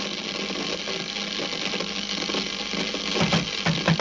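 A television on the blink giving off a steady buzzing hiss of interference, with a few soft knocks near the end.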